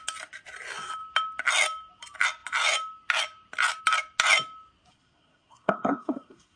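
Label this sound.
spoon and pot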